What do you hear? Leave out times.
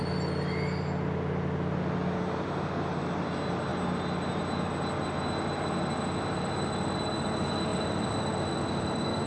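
Diesel multiple-unit passenger train running with a steady engine rumble and a steady high-pitched squeal.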